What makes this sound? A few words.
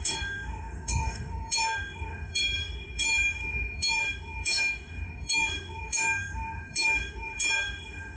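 crossing bell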